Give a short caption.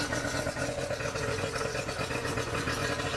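Yamaha 50 hp three-cylinder two-stroke outboard idling steadily on the trailer, cooled by a garden hose on flush muffs, with its cowling off.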